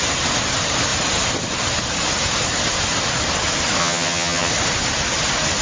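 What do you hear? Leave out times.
Steady rushing of a flood-swollen river pouring over a waterfall, a dense, even noise from the high heavy water after a night of heavy rain.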